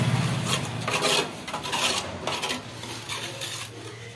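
A handful of irregular gritty scrapes and clinks, hard material on grit, the loudest about a second in, growing quieter toward the end.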